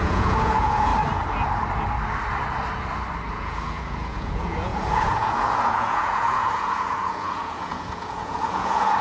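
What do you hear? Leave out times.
1988 Toyota Supra MK3's 7M-GE inline-six held at high revs while the rear tyres spin and squeal on pavement after a clutch dump.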